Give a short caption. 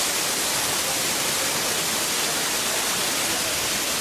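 Waterfall cascading over rock ledges: a steady, loud rushing hiss of falling water, with faint voices in the background now and then.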